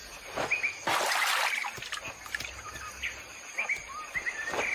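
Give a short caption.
Forest ambience of birds chirping and calling.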